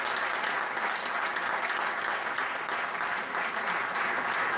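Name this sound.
applause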